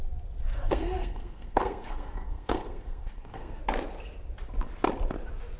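Tennis rally: rackets strike the ball back and forth, five sharp hits about a second apart.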